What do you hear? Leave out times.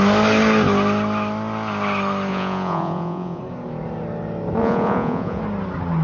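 Rally cars' engines revving up and dropping back again and again as they accelerate, shift and brake round a tight course.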